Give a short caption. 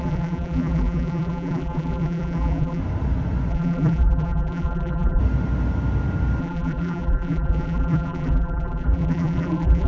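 Class 166 diesel multiple unit running, heard from inside the carriage: a steady low rumble from its underfloor diesel engine and transmission.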